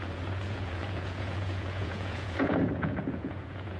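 Steady hiss and crackle with a low hum from an old film soundtrack. About two and a half seconds in, a brief louder sound with a pitched edge rises above the hiss.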